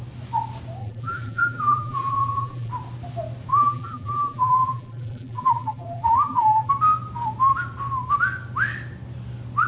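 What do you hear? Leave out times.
A person whistling a tune: a string of short notes stepping up and down.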